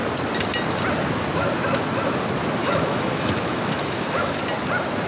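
Short animal cries over a steady rushing background noise, with scattered sharp clicks.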